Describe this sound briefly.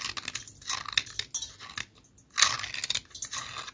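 A wet cubical slate pencil scraped and cut with a small metal blade: irregular gritty crunching scrapes that come in short bursts with brief pauses between them.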